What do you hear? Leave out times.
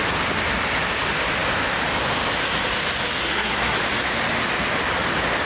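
Steady rushing noise of road traffic passing on a busy highway.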